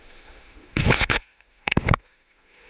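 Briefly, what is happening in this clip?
Water splashing and gurgling as a person hauls himself along on his back through water under a wire-mesh cage, with the camera right at the surface.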